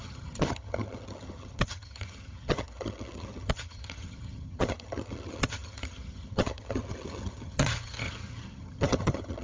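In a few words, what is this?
fireworks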